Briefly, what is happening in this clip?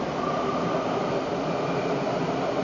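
Electric metro train moving along the platform of an underground station: a steady running noise.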